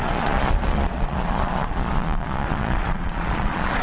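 Two General Electric GE90 turbofans of a Boeing 777F running at low taxi thrust as the freighter turns onto the runway: a steady low rumble with a hissing whoosh above it.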